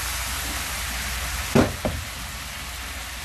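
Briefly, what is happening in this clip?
Soy sauce, mirin and garlic sizzling and bubbling in a hot nonstick wok, a steady hiss.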